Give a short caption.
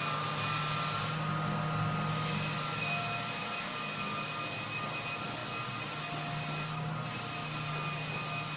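Drum floor sander running over a walnut plank floor: a steady motor hum with a high whine and the hiss of the abrasive on the wood.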